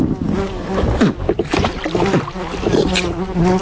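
Beetles buzzing close to the microphone, a steady, slightly wavering drone, with a few sharp knocks as a large pirarara catfish is hauled onto a plastic kayak.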